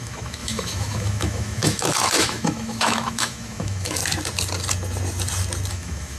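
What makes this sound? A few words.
flashing tape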